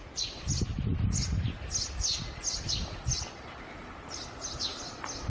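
Small songbirds chirping: a quick series of short, high, falling chirps, two or three a second, thinning out past the middle.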